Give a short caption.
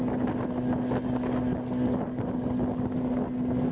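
Boat motor running at a steady pitch while under way, with water rushing and splashing past the wooden hull.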